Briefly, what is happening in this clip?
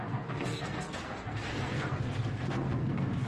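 Steady vehicle rumble with scattered clicks and rattles.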